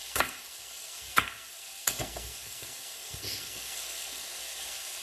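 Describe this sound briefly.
Chef's knife chopping moringa (drumstick) pods on a bamboo cutting board.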